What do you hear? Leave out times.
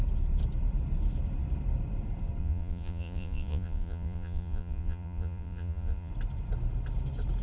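Inside a car's cabin as it rolls slowly: a steady low engine and road rumble with scattered light clicks.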